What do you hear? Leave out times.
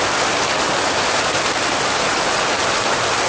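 Steady rain falling: an even hiss with many small drop ticks scattered through it.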